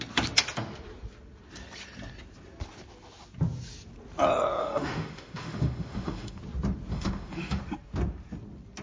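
Pickup truck cab door being opened and someone climbing in: a few sharp latch clicks, a thump, then a short rough creak or scrape, the loudest sound, followed by lighter knocks and shuffling in the seat.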